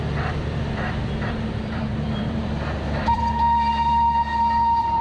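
The Botchan Ressha replica steam tram sounds its whistle: one steady, high toot lasting under two seconds, starting a little past halfway, with a short tail, over a steady low rumble.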